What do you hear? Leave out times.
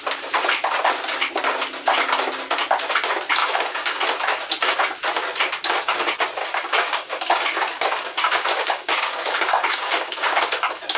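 Dense, irregular clicking, scraping and rustling of hands and hand tools working on the Yanmar 155D's cylinder head during reassembly.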